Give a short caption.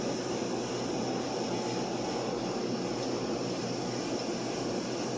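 Steady mechanical room hum and hiss.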